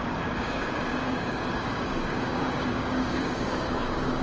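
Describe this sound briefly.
Berlin U-Bahn train running across the Oberbaum Bridge: a steady rumble with a low, even hum.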